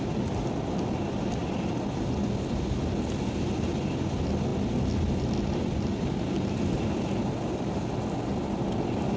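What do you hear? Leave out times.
Steady road and tyre noise of a car driving on a wet highway, heard from inside the cabin, with rain on the windscreen.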